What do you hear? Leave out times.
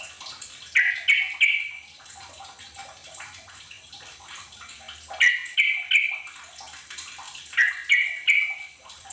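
Yellow-vented bulbul (trucukan) calling.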